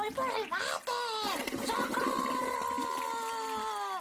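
A person voicing a toy character's cry: short wailing yelps, then one long held yell that drops in pitch and fades at the end, as the character is flushed down the toilet.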